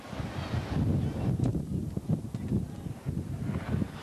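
Strong wind buffeting the camcorder microphone: an uneven low rumble that rises and falls in gusts.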